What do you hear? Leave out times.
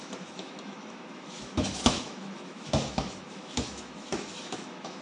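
Basketball bouncing on a hard floor and against walls.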